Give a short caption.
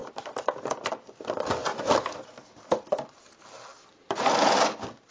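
Clear plastic packaging tray crinkling and clicking as a pistol-grip RC transmitter is lifted out and handled.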